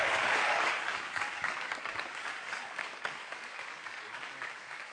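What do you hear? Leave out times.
Audience applauding.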